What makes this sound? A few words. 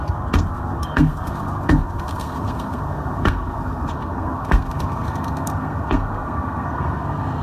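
knocks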